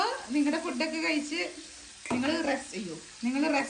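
Marinated chicken pieces sizzling as they fry in oil in a pan, under a high-pitched voice in short phrases. A sharp click sounds about halfway through and again near the end.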